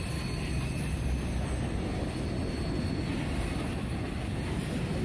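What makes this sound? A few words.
freight train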